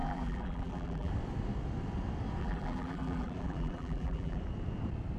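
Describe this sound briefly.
Kawasaki Z400's 399 cc parallel-twin engine running through its stock muffler while under way, its pitch rising and falling with the throttle through the bends, over wind rush on the rider's microphone.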